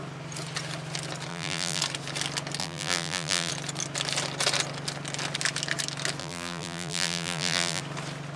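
A small plastic parts bag crinkling and rustling as it is handled and rummaged, with dense irregular crackles that die down near the end, while the ball joint's snap ring is taken out of it.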